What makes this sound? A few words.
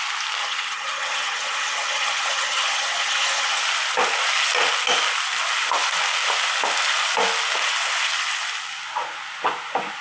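frying onions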